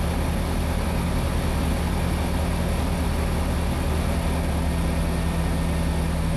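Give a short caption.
Diamond DA20 light aircraft's engine and propeller running steadily, heard from inside the cockpit during the landing approach, under a constant hiss.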